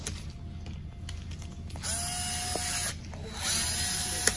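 Small electric screwdriver running in two short bursts of about a second each, each a steady motor whine that spins up at the start, backing out the battery screws in a laptop.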